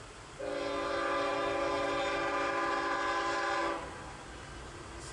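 Locomotive's air horn sounding one long blast of about three seconds, a chord of several steady tones, over constant road noise inside the car.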